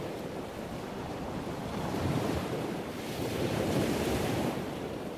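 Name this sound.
waves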